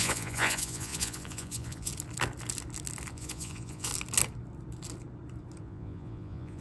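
Metal chains and beads of costume-jewelry necklaces clinking and rattling as they are dragged and handled on a mat. The clatter is dense and crackly, peaks about four seconds in, then stops about five seconds in.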